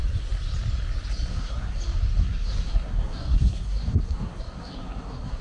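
Outdoor rural ambience: a fluctuating low rumble with faint bird chirps scattered through it, and two brief low sounds a little past the middle.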